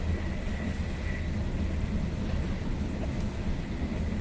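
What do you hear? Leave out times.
Passenger train running at speed, heard from inside the carriage: a steady rumble and rush of wheels and air.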